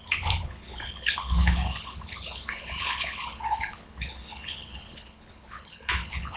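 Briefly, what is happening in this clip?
Wet eating sounds, on and off: soaked medu vada squelching as it is broken up by hand in its wet accompaniment, with chewing and lip smacks.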